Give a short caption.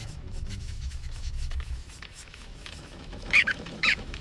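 Bowstring released with a sharp snap.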